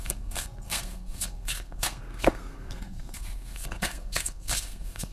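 A tarot deck being shuffled by hand: a quick, uneven run of papery card clicks, several a second.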